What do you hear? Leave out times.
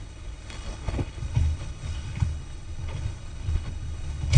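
Sharp clicks and light knocks from handling a motherboard on the workbench.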